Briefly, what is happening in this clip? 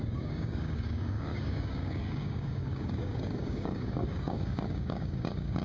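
A four-wheeler (ATV) engine runs steadily as it pushes through deep water.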